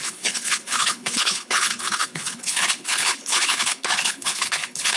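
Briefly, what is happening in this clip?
Ulekan pestle grinding and crushing fried chilies, shallots and garlic with salt and sugar in a cobek mortar: repeated scraping, crunching strokes as the sambal is pounded down.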